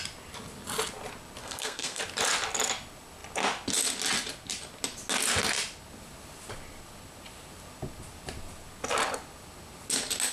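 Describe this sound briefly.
Loose plastic Lego bricks clicking and clattering as a hand rummages through a pile of pieces and picks them out, in irregular clusters of sharp clicks.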